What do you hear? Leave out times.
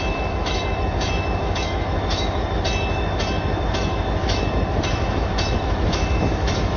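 Cab of an EMD SD40-2 diesel-electric locomotive under way: the 16-cylinder two-stroke diesel drones steadily under regular clicking of the wheels over rail joints.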